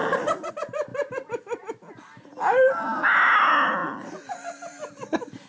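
Cocker spaniel howling ('singing'): a fast, wavering string of short yelping notes, then a louder, longer howl about two and a half seconds in, trailing off into softer whines.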